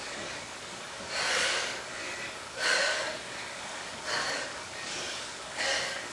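A woman breathing hard while exercising: short, forceful exhales roughly every one and a half seconds, in time with her plank knee drives and leg kicks.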